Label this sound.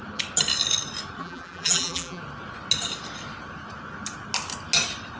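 cutlery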